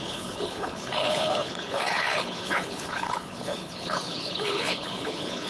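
Arctic fox calling: a series of short, high-pitched cries, loudest around one and a half to two and a half seconds in, with a few fainter ones after, over a steady background hiss.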